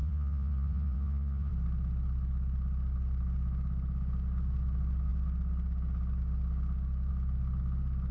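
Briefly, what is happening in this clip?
Railroad speeder (track motorcar) engine idling steadily, a loud, low, even note that never speeds up or slows down.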